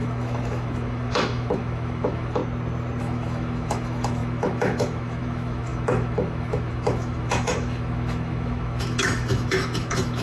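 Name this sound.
hand tools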